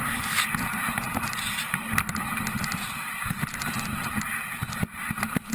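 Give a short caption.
Dog sled moving over a packed snow trail: a steady scraping hiss of the runners, with frequent knocks and rattles from the sled frame under the mounted camera and a low rumble underneath.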